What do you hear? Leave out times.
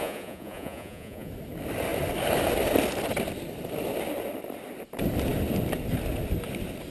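Skis scraping and hissing over packed snow during a fast downhill run, with wind rushing over the microphone.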